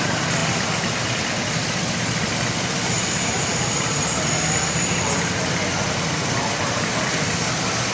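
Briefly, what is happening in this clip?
Steady road traffic from the street below: engines and tyres of cars and buses making a continuous low rumble.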